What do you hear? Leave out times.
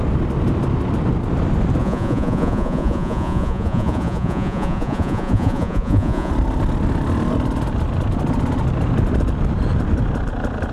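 KTM 300 EXC's single-cylinder two-stroke engine running under way, with wind rushing over the microphone as the bike is ridden.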